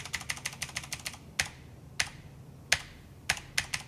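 Computer keyboard key tapped over and over: a quick run of presses, then single presses about half a second apart, then a few quicker ones near the end.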